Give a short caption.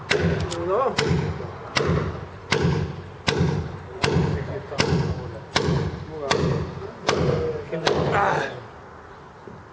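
Steel claw hammer driving a large nail into a timber roof beam.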